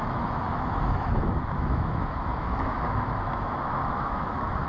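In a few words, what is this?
traffic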